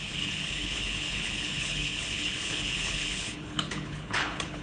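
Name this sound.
pottery trimming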